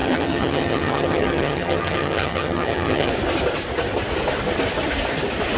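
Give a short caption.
Passenger train running along the track, its wheels clattering over the rail joints in a steady clickety-clack over a continuous loud running noise.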